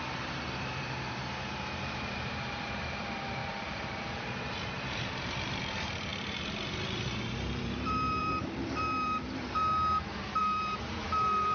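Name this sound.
truck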